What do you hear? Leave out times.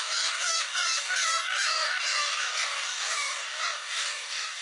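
A colony of black-tailed gulls calling, many birds at once in a dense, overlapping chorus.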